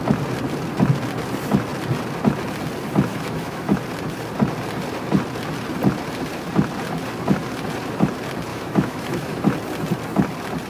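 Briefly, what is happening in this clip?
Inside a moving car in the rain: a steady wash of rain and road noise over a low engine hum.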